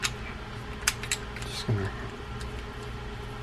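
A few light, separate metal clicks and clinks of small tools being handled on a workbench, over a steady low hum, with a brief murmur of a voice about one and a half seconds in.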